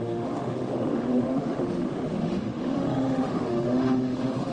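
Racing jet skis' engines revving, their pitch rising and falling as the throttle is worked.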